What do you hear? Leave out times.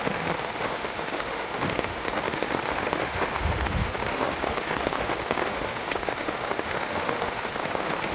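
Steady rain falling on open water, an even hiss with no break.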